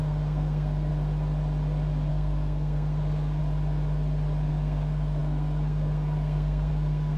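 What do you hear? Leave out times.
A steady low hum that holds the same pitch and level throughout, with no other sound over it.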